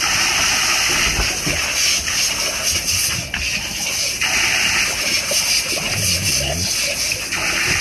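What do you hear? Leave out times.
Water spraying and running into a plastic wading pool, with splashing and sloshing as Newfoundland dogs play in the stream and the pool water; the splashing comes and goes in stretches.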